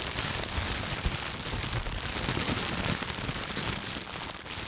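Plastic bag crinkled and scrunched by hand right against a microphone: a dense, continuous crackle that stops abruptly just before the end.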